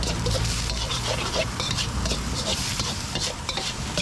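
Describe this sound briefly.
Egg fried rice sizzling in a wok while a metal ladle stirs, scrapes and clanks against the pan.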